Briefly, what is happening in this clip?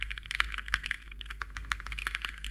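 Fast typing on a plateless Geonworks W1-AT mechanical keyboard with lubed and filmed Cherry MX Hyperglide Brown switches and CRP R4 dye-subbed PBT keycaps.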